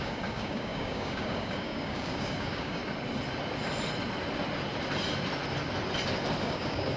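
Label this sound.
train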